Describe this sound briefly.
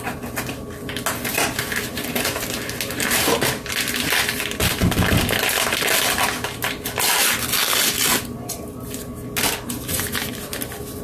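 Packaging of a box of instant pudding mix being crinkled and torn open by hand, in irregular rustling bursts.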